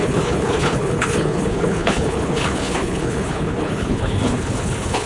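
A steady low mechanical rumble with a few light clicks and knocks over it.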